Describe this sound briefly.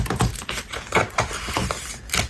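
Photocards being slid into clear plastic binder sleeves: the plastic pages crinkle and rustle, with many small taps and clicks of card against plastic.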